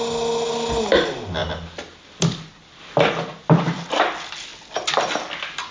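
Electric pottery wheel's motor hum, a steady tone, which falls in pitch and dies away about a second in as the wheel is switched off and spins down. Then come a few light knocks and clatters of things being handled around the wheel.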